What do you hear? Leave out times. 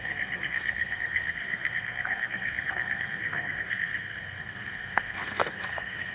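A chorus of night insects trilling steadily in fast, even pulses.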